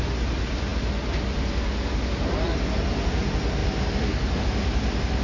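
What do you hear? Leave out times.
Cabin noise of a bus running at highway speed in heavy rain: a steady low engine and road rumble under an even hiss of rain and wet tyres.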